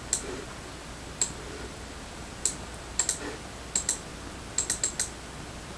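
Computer mouse buttons clicking: about a dozen short, sharp clicks, some in quick pairs like double-clicks and a run of four near the end, over a faint steady hum.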